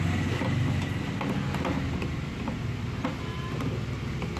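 Sharp plastic clicks and knocks as a bulb socket is pushed and twisted into the back of a plastic car tail lamp housing: several single clicks, the loudest about two seconds in and another a little after three seconds. A steady low engine hum runs underneath.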